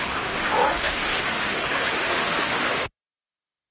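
Kitchen faucet's pull-out sprayer spraying water out of control: a steady hiss of spraying water that cuts off abruptly into dead silence a little after two and a half seconds in.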